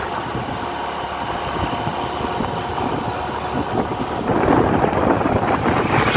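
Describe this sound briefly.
Vehicle engine running while driving along a road, with heavy wind noise on the microphone.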